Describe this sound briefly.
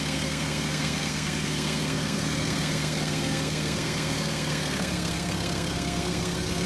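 Hyster H40 forklift engine idling.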